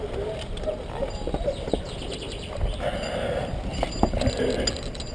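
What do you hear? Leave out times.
Carabiners and quickdraws on a climbing harness clinking in scattered sharp clicks, among rustling and scuffing from the climber's movements on the rock.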